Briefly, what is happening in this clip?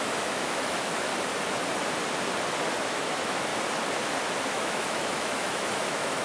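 Steady rush of the Rhine Falls and its rapids, churning water with no break.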